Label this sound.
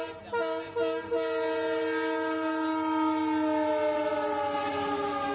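train horn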